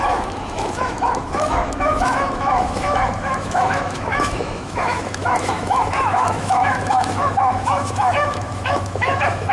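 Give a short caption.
Beagles baying continuously on a rabbit's trail, several voices overlapping in a running chorus of short, repeated bawls.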